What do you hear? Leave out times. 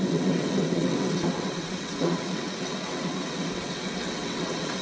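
Heavy rain pouring steadily onto the ground, grass and trees.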